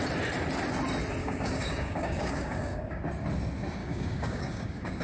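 A Norfolk Southern freight train passing close by, first a diesel locomotive and then covered hopper cars, the car wheels clacking over the rail joints in a steady stream of noise.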